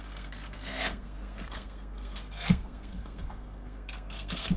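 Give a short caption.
Curved-top leather knife slicing through tooling leather as an insole is cut out.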